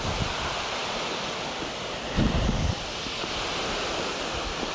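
Wind buffeting the microphone over a steady rushing hiss, with a stronger gust about two and a half seconds in.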